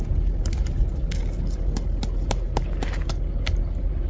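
Light, irregular clicks and taps of sticks and charred wood being handled and set down at a small campfire on gravel, over a steady low rumble.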